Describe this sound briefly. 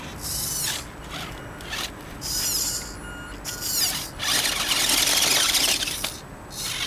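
Small electric RC rock crawler (WLToys 18428) driving in short throttle bursts: its motor and gearbox whine up and cut out again and again.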